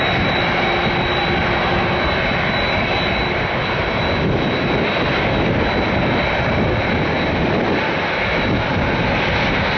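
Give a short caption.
Jet engines of a Boeing 787-8 airliner running loud and steady at close range.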